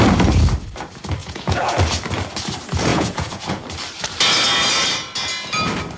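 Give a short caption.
A scuffle: heavy thuds and grunting.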